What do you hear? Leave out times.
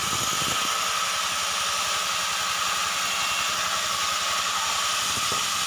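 Band saw running steadily with a loud hissing drone while its blade cuts through short log sections.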